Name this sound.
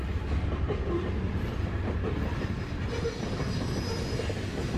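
freight train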